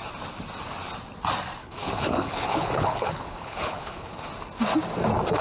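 Rummaging through packages and boxes in a dumpster: scattered rustles and knocks, the loudest a sharp knock about five seconds in.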